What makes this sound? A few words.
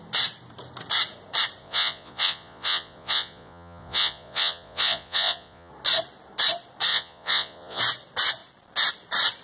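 spray can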